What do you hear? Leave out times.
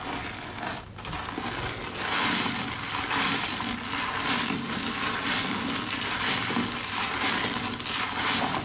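Soaked, mushy bar soap being squished and pushed around, giving a continuous wet crackling and squelching.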